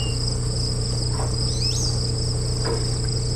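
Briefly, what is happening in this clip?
Steady late-summer cricket chorus, a continuous pulsing trill, with scattered short high chirps over a steady low hum.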